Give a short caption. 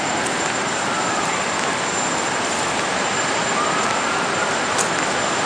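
Steady city traffic noise: the even hiss of tyres on wet streets, with a faint tone slowly rising and falling behind it.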